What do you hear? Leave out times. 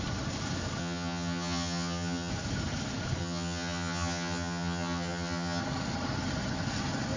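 Freight train passing, its diesel locomotive engine running steadily.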